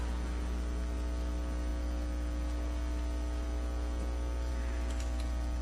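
Steady electrical mains hum, low and unchanging, with a faint brief click about four and a half seconds in.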